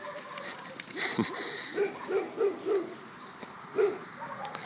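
Dog barking, a quick string of short barks about halfway through and another a second later. A single thump about one and a half seconds in.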